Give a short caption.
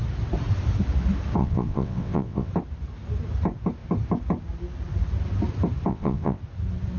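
Metal cleaver chopping on a round wooden chopping board, mincing shallots. It gives a few single knocks.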